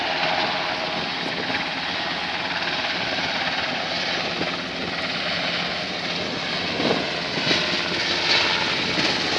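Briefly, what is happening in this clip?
HM Coastguard search-and-rescue helicopter flying.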